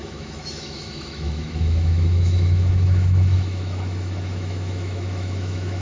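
Borewell drilling rig running with a low engine drone. The drone swells much louder about one and a half seconds in, holds for about two seconds, then settles into a steady low hum.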